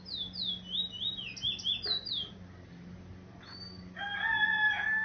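A caged bullfinch sings a quick run of about ten sweet, downslurred whistled notes. About four seconds in, a rooster crows in a long, steady, lower call that is the loudest sound here.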